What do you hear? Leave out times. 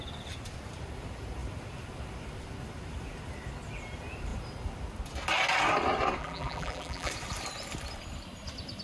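Live crayfish tipped from a wicker basket into a large pot of boiling water, heard as bursts of rustling and splashing.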